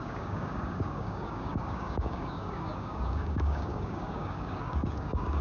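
A flock of chickens clucking and chattering steadily, with about six sharp knocks scattered through, the loudest about two seconds in.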